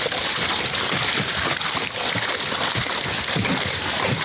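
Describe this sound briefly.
Seawater splashing and sloshing as a hoop landing net full of sea urchins is dunked and swished at the side of a boat, working the loose spines off the urchins.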